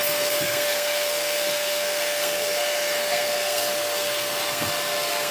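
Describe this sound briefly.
Several robot vacuums running together on a wooden floor: a steady whir of their fans and brushes with a steady whine above it. There are occasional sharp knocks and brief bursts of higher hiss.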